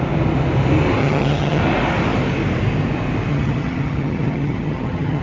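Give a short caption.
A city bus passing close by.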